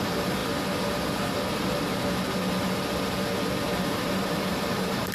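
Atwood RV furnace's blower running with a steady hum during the pre-purge. Near the end the gas valve clicks open and the spark igniter starts ticking rapidly and evenly: the replacement control board is now producing a spark.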